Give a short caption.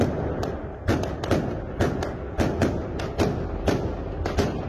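Aerial fireworks launching and bursting overhead.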